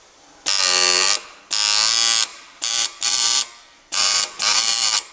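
Pneumatic dot-peen marking machine's stylus hammering dotted characters into a metal door handle: a loud buzz in six short bursts, starting about half a second in, its pitch wavering as the stylus moves.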